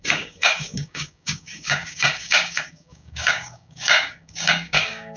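Kitchen knife slicing through a peeled apple onto a wooden cutting board, a run of crisp cuts about two or three a second.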